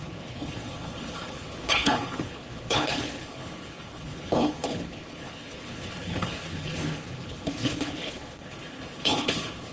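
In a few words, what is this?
spatula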